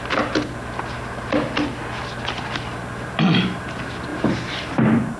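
Handling and movement noise from a man getting up from a desk chair and walking off: scattered soft knocks and rustles, with two louder noises about three and a half and four and a half seconds in.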